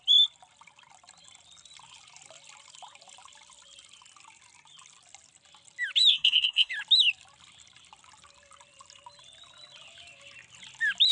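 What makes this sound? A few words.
thrush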